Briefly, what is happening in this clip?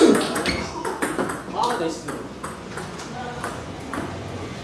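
Table tennis ball making sharp, irregular clicks as it bounces on the table and is struck by the paddles.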